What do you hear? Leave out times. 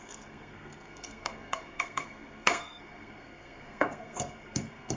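Stone pestle pounding in a stone mortar: a few scattered knocks.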